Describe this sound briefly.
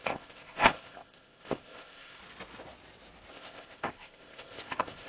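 A cloth rag rubbing water-based varnish onto small pieces of wood, a soft, faint wiping. Several sharp wooden knocks come through it as the pieces are handled and set down.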